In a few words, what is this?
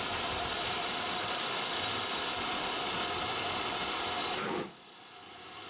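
steam locomotive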